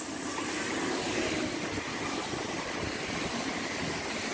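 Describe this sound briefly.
Irish Rail 22000 Class InterCity diesel multiple unit passing at speed on the near track.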